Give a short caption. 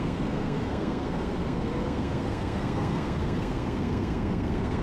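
Ocean surf breaking on the beach, with wind buffeting the microphone: a steady rushing noise.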